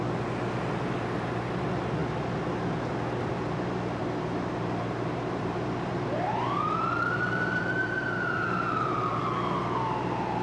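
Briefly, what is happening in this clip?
A steady engine drone runs throughout.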